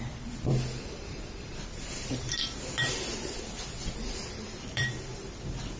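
Small plastic food-colouring caps and a dropper bottle set down on a ceramic plate: a dull knock about half a second in, then a few light clicks and clinks.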